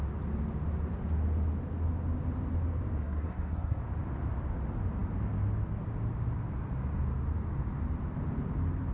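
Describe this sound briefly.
Steady road-traffic rumble from the freeway bridge overhead and the surrounding roads.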